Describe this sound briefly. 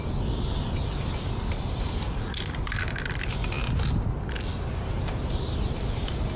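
Aerosol spray can of black Dang Prime paint hissing as fill-in is sprayed onto a concrete wall, in long passes and quick short bursts with a few brief stops.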